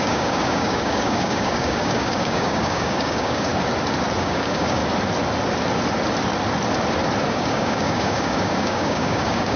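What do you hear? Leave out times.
Steady rain falling: an even hiss with scattered sharper drop ticks throughout.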